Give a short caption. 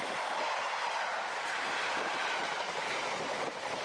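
Container wagons of an intermodal freight train rolling past: a loud, continuous rumble with wheels clattering on the rails.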